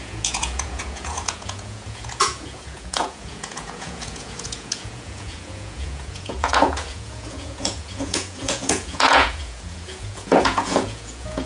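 Irregular small metallic clicks and taps from a worm-drive hose clamp and brass tube being handled, the clamp being tightened with a nut driver, with a few louder clacks in the second half.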